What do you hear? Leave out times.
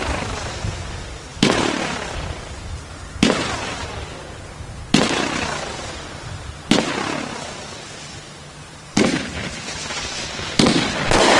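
A 36-shot 500-gram consumer fireworks cake, the Brothers 'Saturday Night Special', firing.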